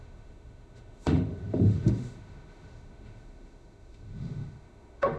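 Snooker cue and balls during play: three sharp clacks of the cue tip and balls striking, with a low rumble of balls rolling on the cloth between them.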